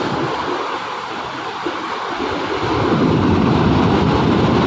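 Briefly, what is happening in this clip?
Ocean waves breaking and washing up a sandy beach.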